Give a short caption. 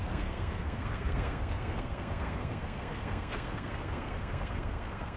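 Seaside outdoor ambience: wind buffeting the microphone over the steady wash of the sea, with a low rumble throughout.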